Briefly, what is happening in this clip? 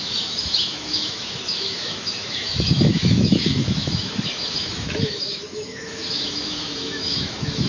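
Small birds chirping rapidly and without pause, high-pitched, with low rumbles now and then.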